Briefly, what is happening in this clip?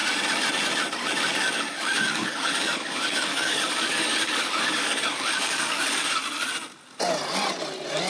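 1/10-scale RC crawler trucks, an MST CFX-W Toyota Land Cruiser 70 and an Axial SCX10 II Jeep Cherokee, climbing a sandy hill. Their electric motors and gear drivetrains whine, rising and falling in pitch with the throttle.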